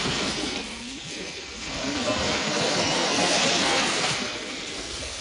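Wind buffeting the phone's microphone over the steady wash of the sea.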